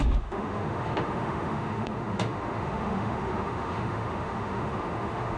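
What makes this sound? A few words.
car door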